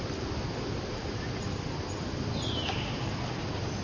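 Steady outdoor background rumble and hiss, with two short high chirps falling in pitch, one about three seconds in and one near the end.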